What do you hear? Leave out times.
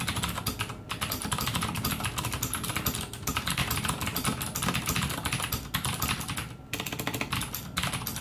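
Fast, continuous typing on a mechanical keyboard with clicky switches, a dense stream of key clicks broken by a few short pauses.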